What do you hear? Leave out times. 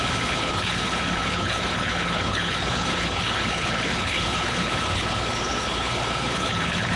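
Mitsubishi EA12E die-sink EDM machine running while it burns under its dielectric fluid: a steady machine hum and hiss with a thin, steady high whine.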